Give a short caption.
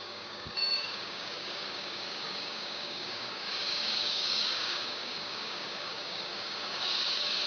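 Vertical boring machine spindle turning at low speed, its home-made cutter scraping metal as it cuts the gas-joint ring groove in a KamAZ cylinder head.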